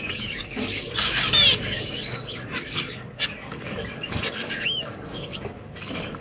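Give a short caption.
Zebra finches giving many short calls while they bathe in shallow water dishes, with the flutter of wings and splashing water mixed in.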